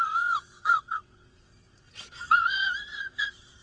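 A man's high-pitched, wavering whine in two bouts: a wobbling squeal at the start, two short squeaks, then after a pause a second, slightly rising whine.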